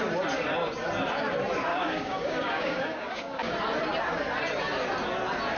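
Indistinct chatter of many people talking at once in a large room, a steady hubbub with no single voice standing out. A sharp click comes about three and a half seconds in.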